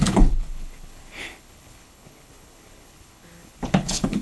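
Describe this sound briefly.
A cat jumping at the wall and landing on carpeted stairs.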